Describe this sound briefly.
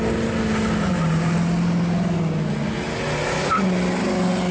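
Hot rod and classic muscle car engines accelerating past one after another, their pitch rising and falling through the revs and gear changes.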